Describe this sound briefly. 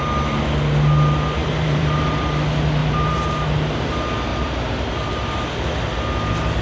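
Low rumble of idling trucks with a few sharp clicks.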